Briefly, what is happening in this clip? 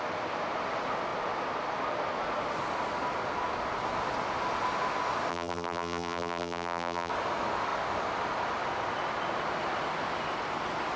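Steady jet aircraft noise across the airport apron.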